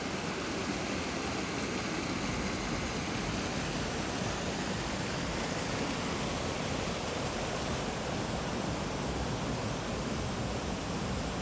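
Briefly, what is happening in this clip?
Waterfall.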